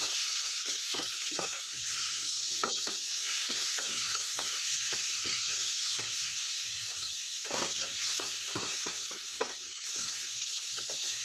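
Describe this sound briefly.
Chopped tomatoes, onion and ginger-garlic paste frying in oil in a stainless steel pot, with a steady sizzle and the repeated scrape and knock of a wooden spatula stirring them as they soften.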